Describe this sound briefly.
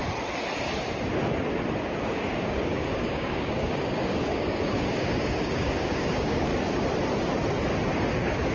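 Surf washing up a sandy beach: a steady rush of small waves, with wind.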